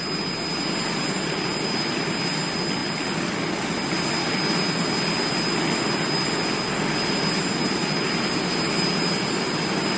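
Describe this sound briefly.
Helicopter turbine engine and rotor running steadily, a dense rumble under a high turbine whine.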